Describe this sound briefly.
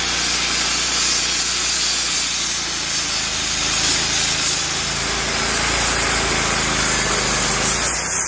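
Wood-Mizer LT35 portable band sawmill running steadily.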